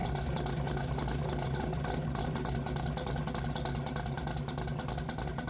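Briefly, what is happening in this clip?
Chevy K20 pickup's V8 running just after start-up through a new true-dual exhaust with Flowmaster Super 10 mufflers and side-exit tips.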